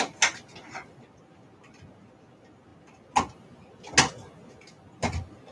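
About half a dozen short clicks and knocks, irregularly spaced, from computer hardware being handled: the floppy drive's ribbon cable and its connector being fitted to an I/O card.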